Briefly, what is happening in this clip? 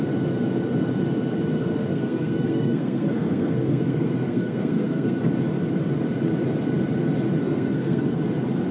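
Steady cabin roar of a Boeing 737-700 in flight, the sound of its CFM56-7B turbofans and the rushing airflow.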